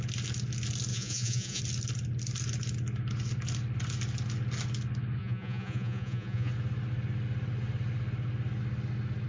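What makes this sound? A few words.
packing handling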